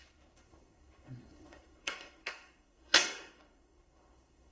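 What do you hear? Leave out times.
A bearing press tool on a bicycle's press-fit bottom bracket shell, pressing in the bearings: about six sharp metal clicks and clacks as the tool is fitted and turned.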